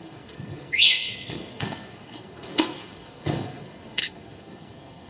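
Handling noise from a flexible-circuit transmission wiring harness being turned in gloved hands: about five short clicks and knocks of plastic connectors, the loudest about half a second in along with a short rising squeak.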